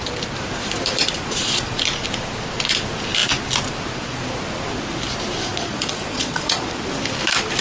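Stickers being handled and pressed onto a paper planner page: scattered short paper crinkles, rustles and small taps at irregular moments, with a cluster of louder ones near the end.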